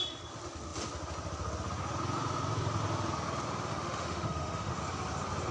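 Small motorbike engine running steadily while riding slowly. A brief high-pitched ring at the very start is the loudest moment.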